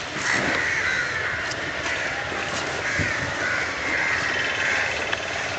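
A bird calling over and over, one call every second or two, each lasting about half a second to a second, over a steady background hiss.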